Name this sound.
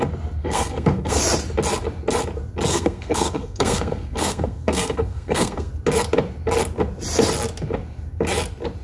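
screwdriver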